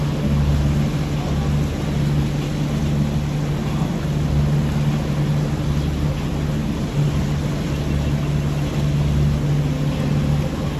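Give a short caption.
Motorboat engine running steadily under way: a low, even drone over a wide steady hiss of water rushing past the boat.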